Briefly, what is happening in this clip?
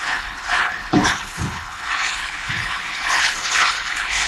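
Wooden spoon stirring fresh spinach and arborio rice in a hot pan: irregular soft scrapes and knocks against the pan over a faint sizzle.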